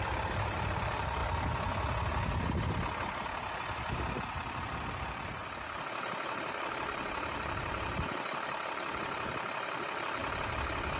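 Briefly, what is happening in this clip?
Diesel engine of a 2009 International 7400 dump truck running steadily, mostly at idle.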